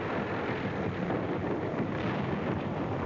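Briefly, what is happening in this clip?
Continuous battle noise: a dense rumble of explosions and gunfire.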